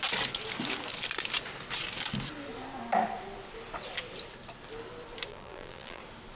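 Aluminium foil crinkling as it is folded open, a dense crackle for about the first second and a half. After that come a few light scattered clicks and one sharp click about three seconds in.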